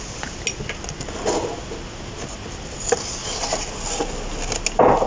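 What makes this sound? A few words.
knocks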